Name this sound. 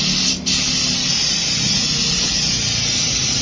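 hiss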